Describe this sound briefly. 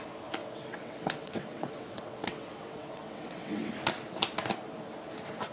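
Hands handling cold laminating film and a printed sheet at the laminating machine's roller: irregular clicks, taps and crinkles of plastic film and paper.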